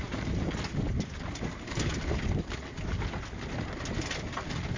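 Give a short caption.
Wind buffeting the microphone on a sailboat, with a loose sail flapping and a few sharp snaps.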